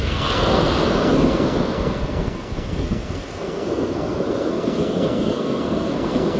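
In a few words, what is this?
ocean surf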